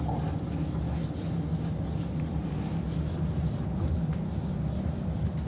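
Whiteboard eraser rubbing across a whiteboard in repeated strokes, faint, over a steady low room hum.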